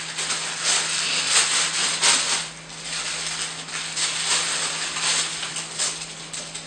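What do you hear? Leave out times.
Tissue paper rustling and crinkling in a run of short, irregular rustles as it is unfolded and pulled back from a box.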